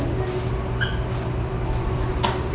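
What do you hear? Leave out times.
Steady low hum of restaurant equipment under scattered clicks and clatter from sandwich-counter work.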